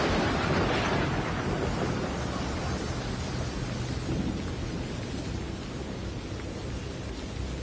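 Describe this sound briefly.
Thunderstorm with a tornado.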